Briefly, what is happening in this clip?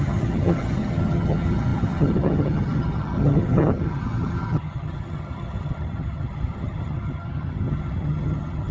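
Diesel engines of farm machinery (a wheel loader and tractors) running, a low rumble with a few knocks.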